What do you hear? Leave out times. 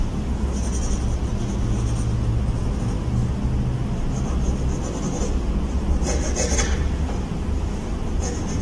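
Pencil scratching on paper as a portrait is sketched, faint, in stretches of strokes with short pauses, over a low steady hum.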